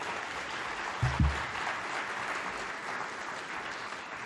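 Audience applauding after the end of a talk, a steady patter of clapping, with one brief low thump about a second in.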